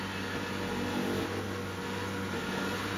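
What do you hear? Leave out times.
Vermeer SC70TX tracked stump grinder running under load, its cutter wheel grinding into a stump and soil: a steady engine hum under loud, noisy grinding.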